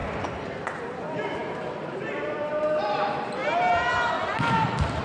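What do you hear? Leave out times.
Volleyball being bounced and struck during a rally, sharp smacks over a murmur of crowd chatter and players' calls.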